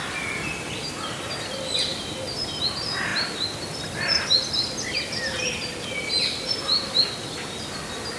Rue Keyenbempt, Uccle, Belgique - finally peace 2